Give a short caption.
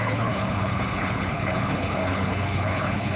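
Flatbed tow truck running with its winch pulling the wrecked car up the tilted bed: a steady mechanical hum with several held tones.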